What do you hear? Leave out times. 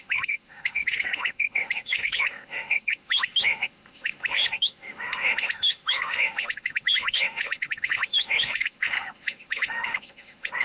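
Common quail calling over and over: quick runs of short, sharp notes with brief pauses between the runs.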